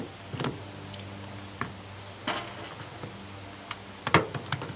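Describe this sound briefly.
Irregular small clicks and taps as a screwdriver backs square-drive security screws out of a plastic GFCI plug housing, with the loose screws set down one by one on sheet metal.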